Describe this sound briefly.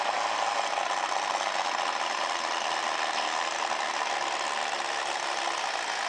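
Antique farm tractor engine running steadily under heavy load while pulling a weight-transfer sled down the track.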